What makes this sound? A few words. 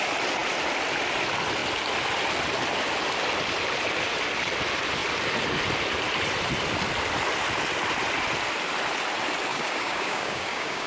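stream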